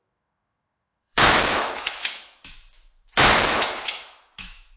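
Three shots from a Southern Gun Co LAR9 9mm lever-action carbine, about two seconds apart, the last right at the end. Short metallic clicks from the action follow the first two shots.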